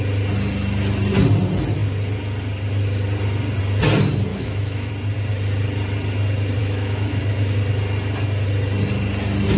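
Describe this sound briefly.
Semi-automatic hydraulic single-die paper plate machine running: a steady low hum from its hydraulic pump motor.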